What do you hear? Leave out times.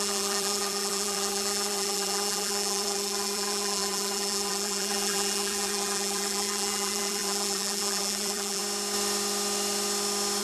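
Gorton 0-16A milling machine spindle spinning a large router bit through Claro walnut, a steady high-pitched machine whine that holds unchanged, with a shop vacuum hissing at the cutter as it pulls away the chips.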